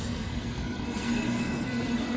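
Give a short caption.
Union Pacific intermodal freight train's container cars rolling past close by, a steady heavy rumble of wheels on rail.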